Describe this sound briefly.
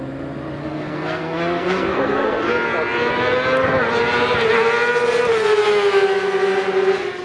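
Racing superbike engines at high revs.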